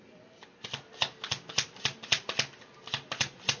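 A deck of oracle cards being shuffled by hand: a quick, irregular run of light card slaps and clicks that starts a little under a second in.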